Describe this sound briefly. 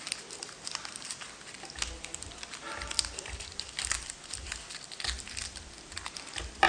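Thin craft paper crinkling and crackling in irregular small bursts as a strip of it is rolled tightly between the fingers into a paper-flower centre.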